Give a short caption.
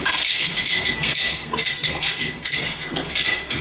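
Metal clinking and rattling as the hydraulic spring compressor's hanging chain and fittings are handled.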